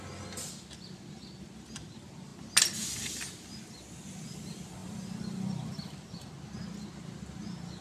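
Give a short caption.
Occasional metal clinks of a hand tool working on a truck gearbox casing during disassembly.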